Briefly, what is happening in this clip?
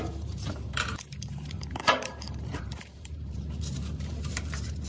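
Scattered sharp clicks and snaps of hands and a hand tool working on a truck's plastic wiring harness, over a steady low hum.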